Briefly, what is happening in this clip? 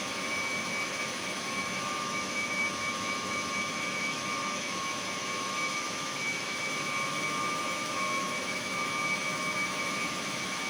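Ammonia refrigeration compressor running steadily: an even machine rush with two steady high-pitched tones whining through it.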